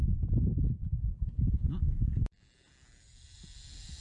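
Wind buffeting the camera microphone: a loud, irregular low rumble that cuts off abruptly about two and a half seconds in, followed by a faint hiss that grows louder toward the end.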